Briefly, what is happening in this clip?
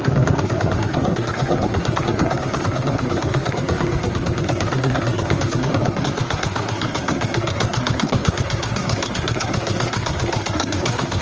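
Outrigger fishing boat's engine running steadily while the boat is underway.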